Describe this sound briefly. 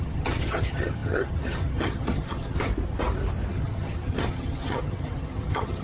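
A run of irregular sharp clicks and knocks, about a dozen, over a low steady rumble.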